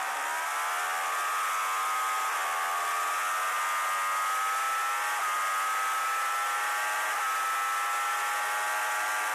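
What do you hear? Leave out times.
Suzuki GSX-R1000 inline-four race engine at high revs under acceleration, heard from the bike itself, its pitch climbing steadily with a few brief breaks.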